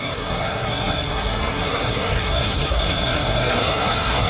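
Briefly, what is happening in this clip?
Jet airliner passing low overhead.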